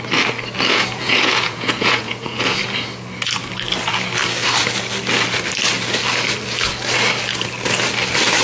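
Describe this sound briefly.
Close-up crunching and chewing of Takis rolled tortilla chips coated in hot sauce.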